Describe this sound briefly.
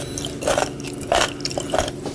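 Close-miked chewing of crunchy raw seafood (sea cucumber, spoon worm and skate-nose cartilage): a steady run of sharp crunching clicks.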